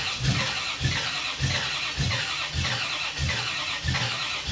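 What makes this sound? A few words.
car engine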